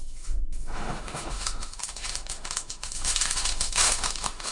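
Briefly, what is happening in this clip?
Trading-card pack wrappers being torn open and crumpled, a dense run of tearing and crinkling in bursts.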